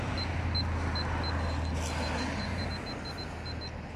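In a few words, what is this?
radiation meter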